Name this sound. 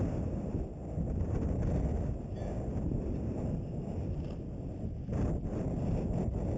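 wind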